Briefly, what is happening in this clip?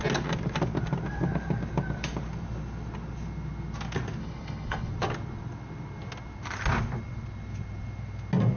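Scattered clicks and knocks from hands and a screwdriver working on the plastic interior panels of a refrigerator compartment.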